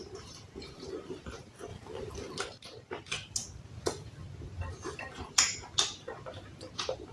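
Fingers pulling and tearing at a roast turkey crown: soft crackles and sticky clicks of skin and meat coming apart, with two sharper clicks about five and a half seconds in.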